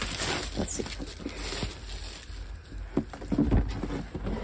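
Plastic shrink wrap crinkling and rustling as it is pulled off a board game box, loudest in the first second or so, followed by a few soft knocks of the cardboard box being handled.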